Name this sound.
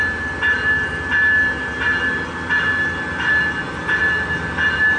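train bell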